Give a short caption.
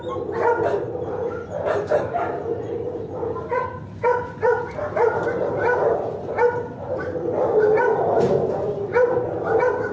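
Shelter dogs barking continuously, with yips mixed in, the barks overlapping without a break.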